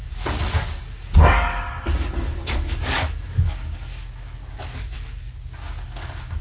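Household clatter: a loud knock about one and a half seconds in, ringing briefly before it stops abruptly, with short rustling scrapes and a smaller knock around it.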